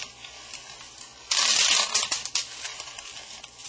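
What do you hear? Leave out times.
Bubble wrap popped by hand: clusters of sharp snapping pops.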